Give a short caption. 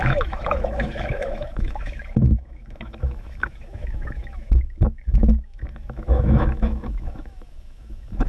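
Muffled underwater pool noise picked up by a submerged GoPro camera: churning water and bubbling with irregular knocks and thumps.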